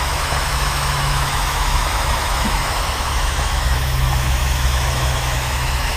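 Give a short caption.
Paint spray gun spraying finish coat, a steady hiss of air and atomised paint with a low hum underneath.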